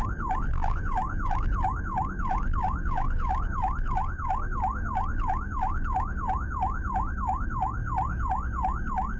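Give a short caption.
Ambulance siren on a Suzuki APV, heard from inside the cabin: a fast warble rising and falling rapidly and evenly without a break, over the van's engine and road noise.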